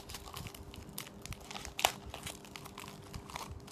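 Plastic packaging crinkling and ticking as it is handled, with one sharper click about two seconds in.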